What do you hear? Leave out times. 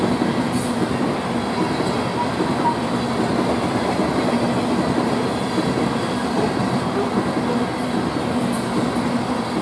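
Nathan K5HL five-chime air horn on a BNSF freight locomotive: one long blast.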